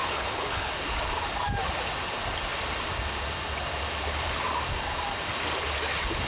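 Wind buffeting the microphone over a steady wash of lake water, with a single low knock about one and a half seconds in and a brief wavering chirp near the end.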